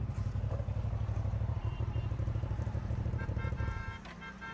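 Motorcycle engine running steadily at close range, cut off abruptly about four seconds in. A run of short, high beeps starts just before the cut.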